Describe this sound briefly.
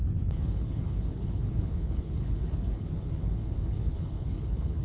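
Steady low rumble of a jet airliner heard from inside the passenger cabin.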